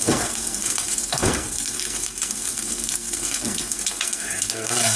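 Chopped smoked bacon sizzling and crackling in a stainless steel skillet as it crisps in hot fat: a steady hiss with frequent sharp pops.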